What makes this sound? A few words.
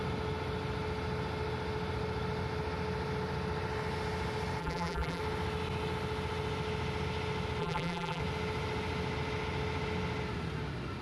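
excavator engine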